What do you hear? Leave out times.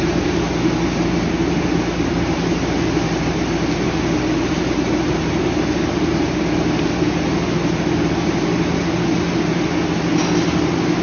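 A steady low hum with a constant background hiss, unchanging throughout.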